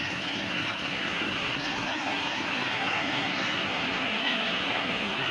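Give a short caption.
New Holland combine harvester running at work as it cuts and threshes rice: a dense, steady engine and machinery noise with a constant low engine tone.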